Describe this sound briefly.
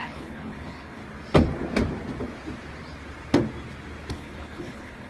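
Knocks and thuds of shoes and hands striking a hollow plastic playground slide as someone climbs up it: scattered single knocks.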